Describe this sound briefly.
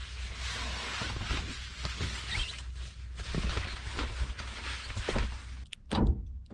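Fabric rustling as a blackout window shade is pulled down inside a kei van.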